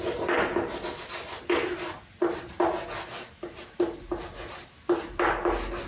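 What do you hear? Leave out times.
Chalk writing on a chalkboard: a faint string of short, irregular scrapes and taps as words are written out.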